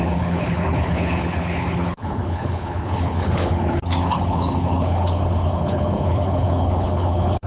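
A small electric blower motor hums steadily at a low pitch. The hum drops out for an instant three times, near the start, about two seconds in and near the end.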